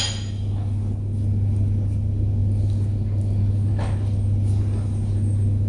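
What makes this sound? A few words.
spoon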